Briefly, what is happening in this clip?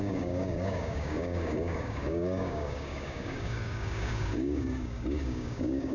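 Two-stroke dirt bike engine being ridden hard, its pitch repeatedly rising and falling as the throttle is opened and closed.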